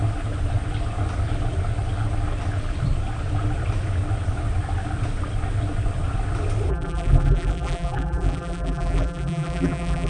Bredereiche, Fürstenberg/Havel, Deutschland - church bells, night ambience
at the small half-timber church, built late 17th century, village of Bredereiche, church bells at 11
(Sony PCM D50, Primo EM172))
Fürstenberg/Havel, Germany, 1 July 2016